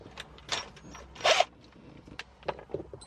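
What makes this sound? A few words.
drill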